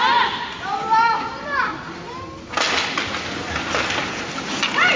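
Young players' high-pitched voices calling out across an ice rink. About two and a half seconds in, a sudden scraping hiss of skate blades on the ice sets in, with sharp clacks of sticks and puck, and another short shout comes near the end.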